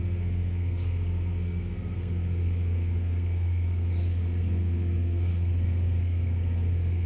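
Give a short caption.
Stadler GTW-D diesel-electric train pulling away under full power, heard from a seat right against the engine: the diesel engines run hard with a deep, steady note, mixed with a faint whine from the electric traction motors that rises as the train gathers speed.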